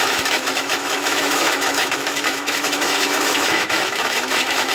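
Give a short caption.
Single-serve personal blender running with plastic ping pong balls rattling and clicking against the jar.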